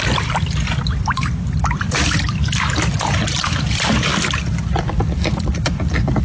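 Water sloshing and trickling in irregular small splashes, over a steady low rumble.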